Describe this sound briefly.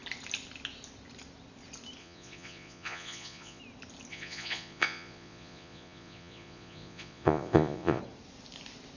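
White silicone spatula stirring marinated chicken pieces in a glass bowl: irregular wet squelches and light clicks of the spatula against the glass, over a faint steady hum.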